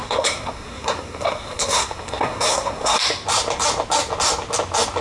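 Hand ratchet with a 10 mm socket worked back and forth in quick short strokes, giving a rasping clicking about three or four times a second, as a bolt holding the throttle body is backed out.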